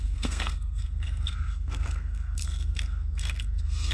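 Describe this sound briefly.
Dry sticks and split kindling being handled and laid onto a stick base on the ground, with leaf litter crunching under hand and knee: an irregular run of short clicks, snaps and crackles.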